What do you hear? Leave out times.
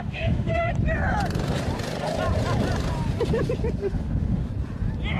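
People shouting and yelling over a continuous low rumble, with a few sharp knocks, as a small motorbike and its rider tumble over.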